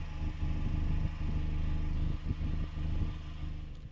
Sound effects > Other mechanisms, engines, machines
clip auto (5)
Toyota, Auto, Avensis